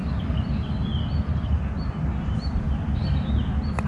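Small birds chirping in short, evenly repeated notes over a low steady rumble. About four seconds in, a single sharp click: a putter striking a golf ball.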